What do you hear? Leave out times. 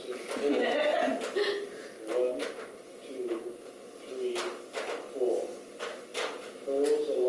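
People talking quietly, with sharp light clicks and knocks scattered between the words.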